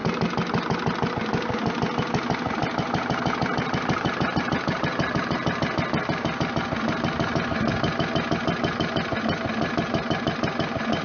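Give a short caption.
1945 Lister D single-cylinder petrol stationary engine running steadily, driving a Lucas dynamo by belt, its firing strokes beating in an even, rapid rhythm.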